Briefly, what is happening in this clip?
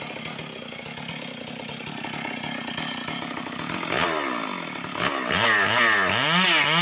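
Two-stroke chainsaw ripping lengthwise along a suren log.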